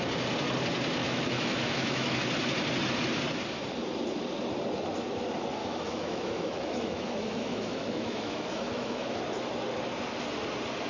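A sewer jetter's engine and high-pressure water pump running steadily and loudly. About three and a half seconds in, the sound loses its hiss and becomes a lower, duller drone.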